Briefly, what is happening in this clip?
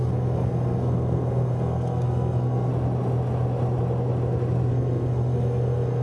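Engine and road noise of a four-wheel drive cruising at highway speed, heard inside the cabin.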